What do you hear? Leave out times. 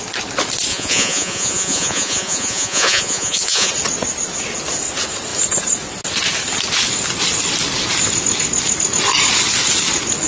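Insects chirping steadily in a high, pulsing trill, with scattered sharp snaps and crackles from dry sticks as a small twig fire is built and catches.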